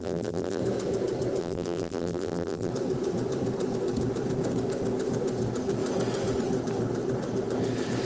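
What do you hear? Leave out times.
Honda generator's magnet-rotor alternator spinning steadily on a 12 V DC supply, a constant machine hum with several steady tones.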